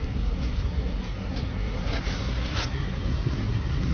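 Steady low rumble of outdoor parking-lot ambience, with a few faint clicks about halfway through.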